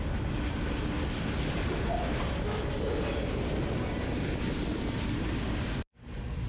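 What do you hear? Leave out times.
Freight train running, heard from aboard a moving freight car: a steady, loud running noise of wheels on rail with a faint steady hum.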